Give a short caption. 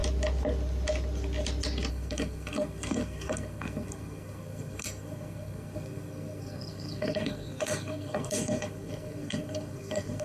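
Small Phillips screwdriver backing the tiny screws out of a Panasonic NV-G1E camcorder's plastic viewfinder housing: scattered clicks and taps, the never-before-undone screws breaking loose with a click.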